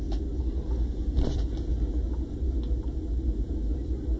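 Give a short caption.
Steady low background rumble with a couple of faint clicks.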